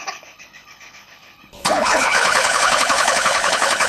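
A baby laughing in repeated giggles, then about two seconds in a VW Golf Mk2's engine starts and runs loudly and steadily.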